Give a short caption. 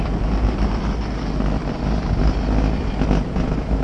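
Skis sliding and scraping over packed snow, with wind buffeting the camera's microphone as a low rumble.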